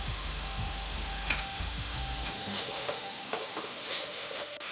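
Onions and ginger paste sizzling in hot oil in a pot, stirred and scraped with a spatula.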